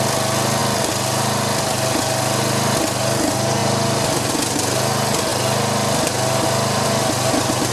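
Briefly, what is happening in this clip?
Snapper SR1230 rear-engine riding mower's Briggs & Stratton engine running at a steady speed just after being restarted. The engine is being run on a new flywheel key to see whether the key shears again.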